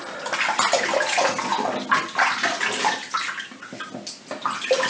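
Water splashing as a face is rinsed with handfuls of water over a sink, washing off shaving lather after the first razor pass. The splashing is busiest for the first few seconds, then comes in scattered splashes.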